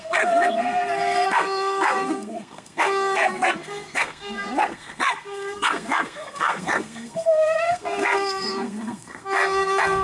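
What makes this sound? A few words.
dog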